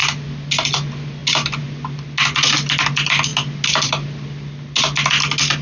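Computer keyboard typing: quick runs of keystrokes in bursts broken by short pauses, the longest run in the middle, over a steady low hum.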